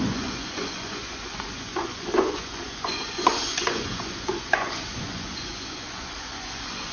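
Light clicks and knocks of plastic pressure-washer parts and a screwdriver being handled during assembly, bunched together in the middle, over a faint steady hiss.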